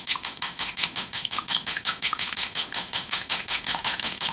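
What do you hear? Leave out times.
Chopsticks beating raw eggs in a bowl: a fast, steady rhythm of clicks as the sticks strike the bowl.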